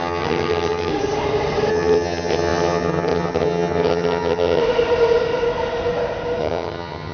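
Jōban Line local electric commuter train passing close by: motor whine with running noise from the wheels, the whine rising slightly in pitch. It fades away over the last couple of seconds as the train draws off.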